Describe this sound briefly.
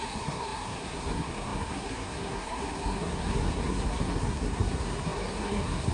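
Diesel engines of heavy dump trucks running as the beds tip up to unload soil.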